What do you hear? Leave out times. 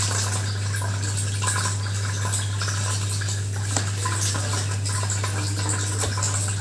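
Steady low hum and hiss of room noise.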